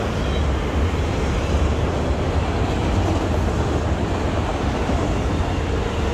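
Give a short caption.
Freight cars of a CSX auto train rolling past close by: a loud, steady rumble of steel wheels on the rails.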